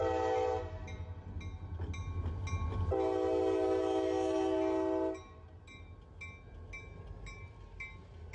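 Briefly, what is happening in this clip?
Diesel freight locomotive horn.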